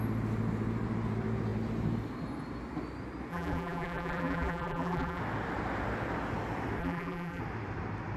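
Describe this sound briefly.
City street traffic.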